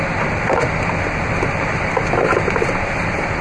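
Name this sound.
glove box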